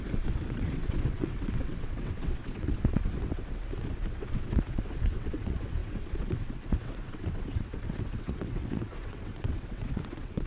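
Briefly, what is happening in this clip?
Drizzle falling steadily: a dense patter of raindrops on surfaces, with most of the sound low and dull.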